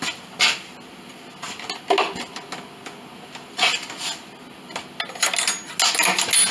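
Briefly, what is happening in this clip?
A steel blade scraping and prying in the cracked glue joint between a piano's soundboard and its wooden blocks, working at old hide glue.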